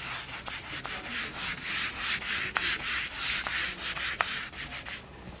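A handheld whiteboard eraser wiping marker writing off a whiteboard: repeated rubbing strokes that stop about four and a half seconds in.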